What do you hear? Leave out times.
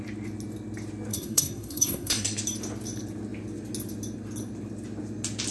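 A small dog scrabbling after an ice cube on a ceramic tile floor: scattered clicks and taps of claws and the ice cube on the tiles.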